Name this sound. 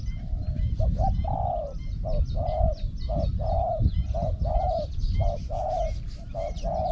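dove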